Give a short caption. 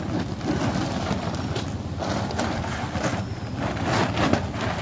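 Black plastic tarpaulin rustling and crinkling irregularly as it is lifted and rubbed down with a cloth.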